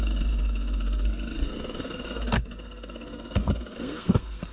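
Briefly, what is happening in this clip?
Enduro motorcycle engine running over an off-road trail.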